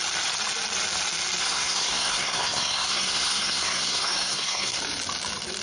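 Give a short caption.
Onions and mustard seeds sizzling steadily in a hot stainless-steel kadai.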